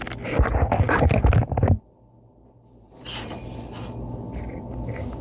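Handling noise from the recording phone being moved and set in place: about a second and a half of rustling, clattering knocks. The sound then cuts out completely for about a second before faint room tone with a few small clicks comes back.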